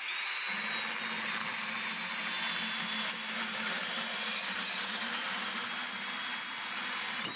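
Bosch BSH180 18V cordless compact band saw running and cutting through a metal tube under its own weight: a steady whine with the blade rasping through the metal. It winds down and stops about seven seconds in.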